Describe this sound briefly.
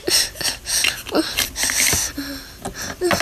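Breathy gasps and whimpering from a voice acting out crying, over scattered clicks and knocks of plastic toy figures being handled.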